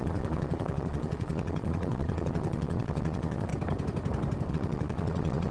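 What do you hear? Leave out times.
Small engine of a motorised outrigger boat running steadily, a fast even pulsing beat.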